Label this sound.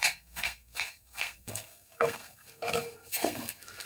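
food preparation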